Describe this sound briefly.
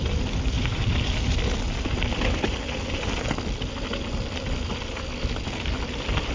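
Mountain bike riding down a trail, its tyres and frame rattling and crackling over the ground, with steady wind rumble on the microphone.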